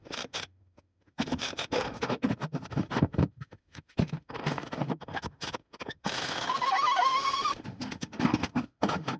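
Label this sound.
impact wrench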